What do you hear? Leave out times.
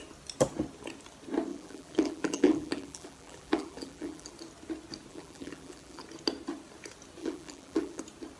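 Biting and chewing of a soft, moist white clay and chalk paste: an irregular run of wet chews and short clicks, with no steady rhythm.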